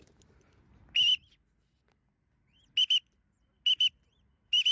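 Short, high, steady whistled calls: one single note about a second in, then three quick pairs of notes about a second apart.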